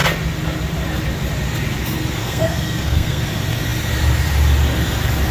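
Steady low mechanical rumble and hiss of car wash bay equipment, with a single sharp click just after the start. The low hum grows louder about three and a half seconds in.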